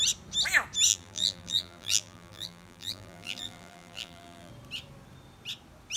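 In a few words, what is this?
bulbul chicks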